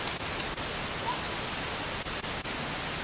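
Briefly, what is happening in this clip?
European robin giving short, sharp, high-pitched 'tic' calls, irregular and often in quick pairs or threes, against a faint steady hiss.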